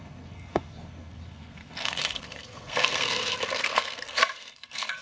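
Steamed sea snail shells poured from an aluminium pot into a bamboo basket, clattering and rattling against each other for a few seconds, with a sharp knock about half a second in and a few separate clinks of shells near the end.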